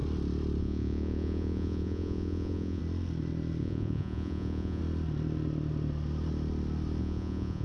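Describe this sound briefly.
Hawk 250 dirt bike's single-cylinder four-stroke engine riding through the gears, its revs rising and dropping back again and again.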